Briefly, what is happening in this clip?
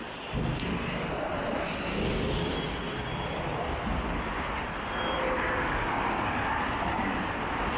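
City street ambience beside a wide, busy avenue: steady traffic of cars and buses passing, with passers-by talking.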